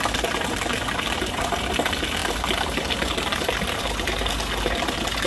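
Small fountain jet bubbling and splashing steadily into a shallow stone pool.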